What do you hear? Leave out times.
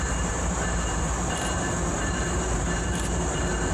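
CSX diesel locomotives leading an empty coal train in street running, their engines rumbling and growing louder as they draw near.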